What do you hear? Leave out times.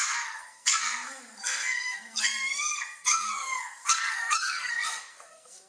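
Three-week-old Jämthund (Swedish Elkhound) puppies yelping, squealing and whining, many short high calls tumbling over one another.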